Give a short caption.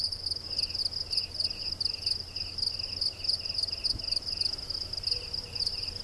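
Night ambience of crickets chirping steadily: one insect with a continuous high pulsing trill and another with a lower chirp repeating, over a low hum.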